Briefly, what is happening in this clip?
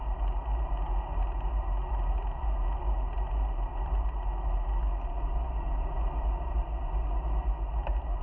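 Steady, muffled wind buffeting and rolling road noise picked up by a bicycle-mounted GoPro while riding.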